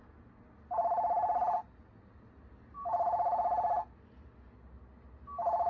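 A hill myna imitating a Panasonic telephone's incoming-call ring: three warbling trilled rings of about a second each, about two seconds apart, the last cut off near the end.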